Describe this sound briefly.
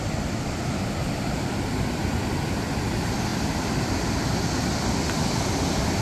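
Fast river running over rocks in white-water rapids, a steady rushing that grows louder and brighter as it draws closer.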